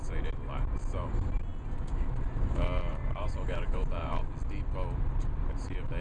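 Steady low road and engine rumble inside a moving car's cabin, with a voice talking at times over it.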